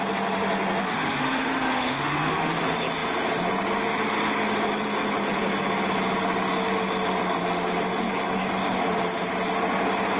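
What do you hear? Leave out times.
Diesel engines of two John Deere tractors running hard under heavy load, pulling a plough through deep mud.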